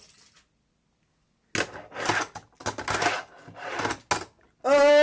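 Fingerboard (Tech Deck) wheels and deck clattering on a fingerboard ramp in a quick series of clacks and rolls as a trick is done. A very loud, long held "Ohhh!" cry of excitement follows about four and a half seconds in, at steady pitch.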